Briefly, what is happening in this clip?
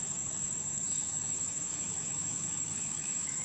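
Insects droning in one steady, unbroken high-pitched tone, with faint short chirps now and then.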